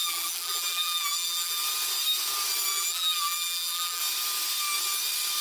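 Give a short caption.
Festool plunge router on a milling sled, running at a steady high whine as it flattens an oak slab with epoxy-filled cracks, over a constant rushing noise.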